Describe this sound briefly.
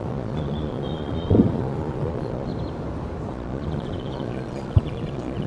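Outdoor ambience: small birds chirping in short, repeated trills over a steady background rumble, with a few dull thumps.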